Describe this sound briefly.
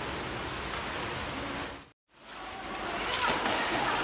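Floodwater rushing across a tiled floor, an even hiss of water.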